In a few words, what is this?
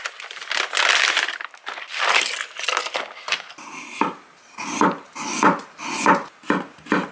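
knife chopping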